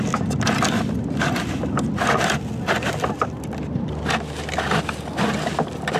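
Sand grinding and rattling inside the turning drum of a Tonka Steel toy cement mixer as it is rotated by hand, a dense run of gritty scrapes and sharp irregular clicks.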